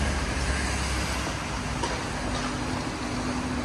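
Road traffic noise: a steady rush of vehicles, with a low engine hum that sets in about one and a half seconds in.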